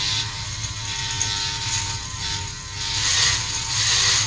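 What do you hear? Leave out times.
Cordless hair clipper buzzing as it is run in short strokes over a close-cropped scalp.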